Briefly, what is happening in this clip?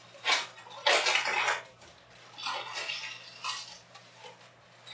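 Trading cards and foil card packs being handled on a table: irregular rustling and crinkling.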